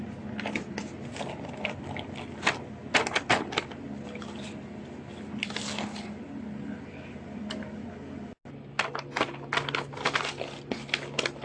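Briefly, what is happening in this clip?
Sheets of paper rustling and crinkling as they are handled and leafed through, in irregular clusters, over a steady low hum.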